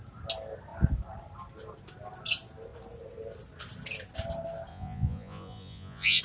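Lovebirds chattering and giving short, shrill screeches in quick, irregular succession, the loudest a longer screech about five and a half seconds in.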